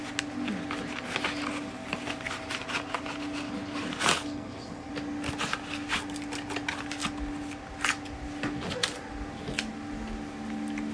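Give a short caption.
A phone case's cardboard and plastic packaging being pried open and handled by hand on a table: irregular clicks, taps and crinkles with a few dull thumps, over a faint steady hum.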